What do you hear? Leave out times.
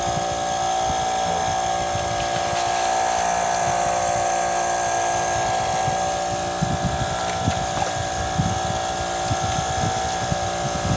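Boat engine running at a steady speed, its pitch unchanging, with wind buffeting the microphone.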